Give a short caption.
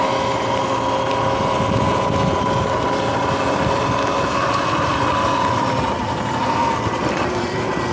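Sur-Ron X electric dirt bike's motor and drivetrain whining while riding.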